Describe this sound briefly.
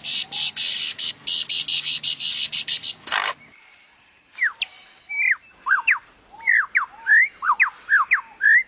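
Lyrebird calling and mimicking.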